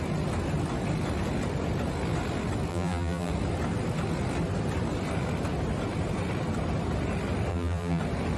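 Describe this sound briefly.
Screw-making machines (a heading or thread-rolling machine and its vibratory bowl feeder) running together on a factory floor: a loud, steady mechanical din.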